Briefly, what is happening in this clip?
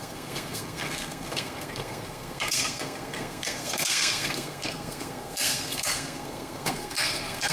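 Irregular small clinks and rustles of wires with metal ring terminals being handled by a gloved hand at an electric oven's terminal block.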